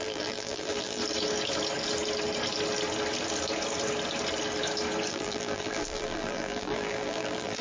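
Sugary pumpkin juice trickling in a thin stream off a baking tray into the mash in a Grainfather mash tun, over a steady hum. A single sharp knock comes about six and a half seconds in.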